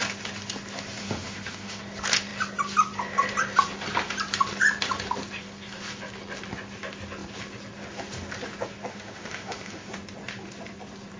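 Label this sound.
dog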